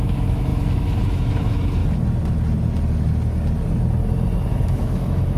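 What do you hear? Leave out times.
An ultralight aircraft's engine running steadily, heard inside the cockpit as a dense drone.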